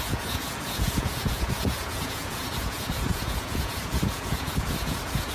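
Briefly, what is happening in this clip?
Hand wet-sanding a car's painted panel with sandpaper on a sanding block: steady back-and-forth rubbing of abrasive on wet paint.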